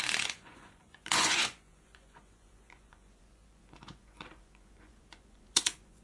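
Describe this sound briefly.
Small magnet balls clicking and snapping together as rows are pushed into place, in scattered sharp clicks.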